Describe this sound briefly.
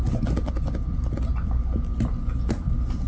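A Jindo dog chewing a chicken-wrapped sweet pumpkin treat: irregular wet crunching and clicking bites.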